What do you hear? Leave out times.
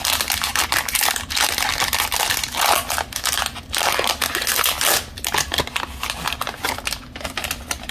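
Plastic wrapper of a football trading-card pack crinkling and tearing as it is ripped open by hand.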